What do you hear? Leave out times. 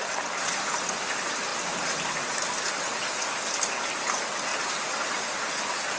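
Steady rain falling, an even hiss.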